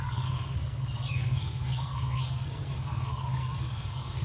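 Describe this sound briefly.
Outdoor birds and insects.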